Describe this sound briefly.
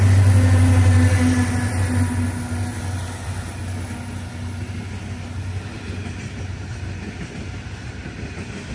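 Pacific National freight locomotives working a grain train, with a deep diesel rumble that builds as they approach and is loudest as they pass.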